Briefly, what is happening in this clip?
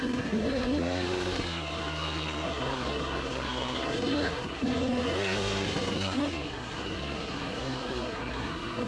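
KTM motorcycle engine pulling along a dirt forest road, its pitch repeatedly rising and falling as the throttle opens and closes through the gears.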